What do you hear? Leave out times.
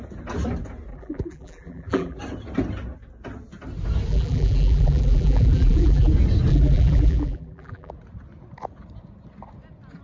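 A woman laughs.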